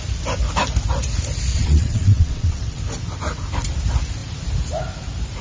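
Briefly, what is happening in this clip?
A Border Collie running close by, panting, with scattered scuffs and taps of her paws on dirt and concrete.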